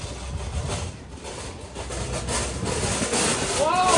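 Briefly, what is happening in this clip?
A woman's voice talking and laughing in short spells, over a steady low rumble of wind on the microphone.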